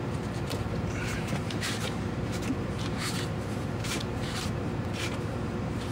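Metal weight plates clack together once, sharply, then scrape and rustle against each other and against chalked hands several times as the plates are set together and gripped for a pinch.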